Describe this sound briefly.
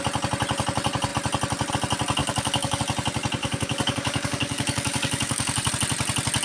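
Small stationary engine running steadily with a fast, even beat as it drives an irrigation water pump, with water gushing from the pump outlet into a tank.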